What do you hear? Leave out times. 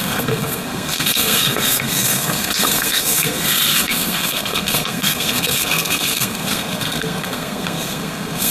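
A sheet of origami paper being handled and folded on a wooden table: scattered rustles and dry scrapes as it is slid and creased, with a few light taps.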